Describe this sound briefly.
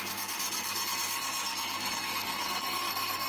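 Homemade wooden bandsaw running with a steady motor hum.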